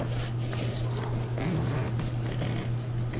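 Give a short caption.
Hands handling packaging: scattered rustles, scrapes and small clicks, some louder than others, over a steady low hum.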